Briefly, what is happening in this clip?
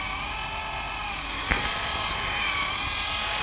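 Small electric motor of a friction-test rig whining steadily as it drives the plate along its rails beneath a wooden block, its pitch wavering slightly.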